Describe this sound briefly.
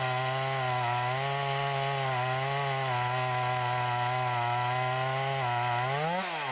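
Two-stroke chainsaw cutting into the trunk of a large standing tree during felling.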